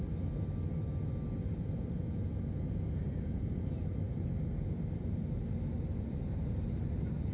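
Cabin noise of an Airbus A319-111 climbing out after takeoff: a steady low rumble from its CFM56-5B turbofans at climb power and the airflow over the fuselage, heard from a seat over the wing.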